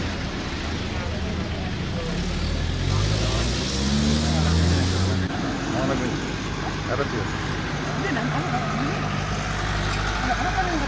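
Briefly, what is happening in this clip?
Overlapping men's voices over road traffic and a vehicle engine running nearby.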